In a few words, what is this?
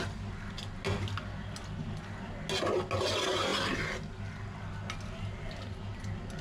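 spoon stirring pot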